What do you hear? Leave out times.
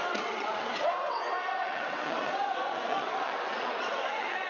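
Futsal play on a hard indoor court: the ball thudding off feet and the floor now and then, over the steady chatter and shouts of a crowd of spectators and players, echoing in a large hall.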